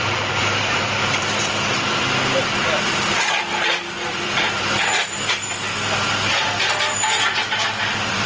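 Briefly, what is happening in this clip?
Steady low hum of a vehicle engine idling, under indistinct voices.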